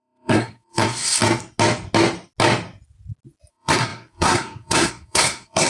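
A hammer drives a nail through a wooden board into a kithul palm log: six sharp blows, a short pause about three seconds in, then five more, about two a second.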